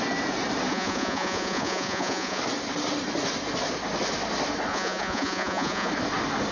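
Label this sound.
train carriages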